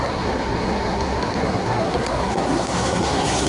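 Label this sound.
traffic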